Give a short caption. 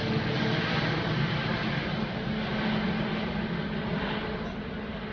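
Antonov An-225's six D-18T turbofan engines at takeoff power as the aircraft climbs away overhead.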